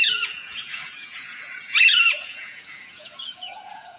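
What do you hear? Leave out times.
A dawn chorus of several wild birds calling in forest.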